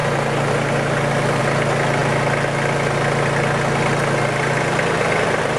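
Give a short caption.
Iseki AT33 tractor's diesel engine idling steadily, its low hum stepping slightly in pitch a few times.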